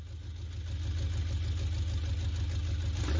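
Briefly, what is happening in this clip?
Mopar big-block V8 in a Dodge Ramcharger on its first start with a freshly installed Carter Thermoquad carburetor, its float bowls primed by hand and its choke not connected.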